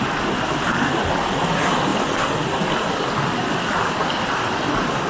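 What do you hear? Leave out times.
A shallow, rocky forest stream babbling steadily.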